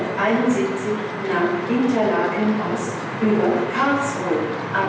Mannheim Hbf, Willy-Brandt-Platz, Mannheim, Deutschland - main station trains delay and cancelled
after the storm sabine the rail traffic in germany collapsed for some hours, here a recording of the main station mannheim with corresponding announcements.
zoom h6